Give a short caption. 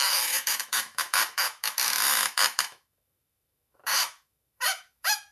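Paint pen dragged across an inflated latex balloon, squeaking.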